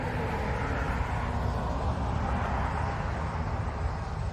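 Road traffic: a vehicle driving past, its road noise swelling to a peak a couple of seconds in and then fading, over a low steady rumble.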